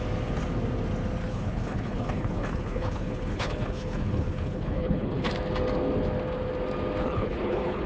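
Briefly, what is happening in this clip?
Steady street traffic and vehicle engine noise with a constant hum, broken by a few short sharp clicks or knocks.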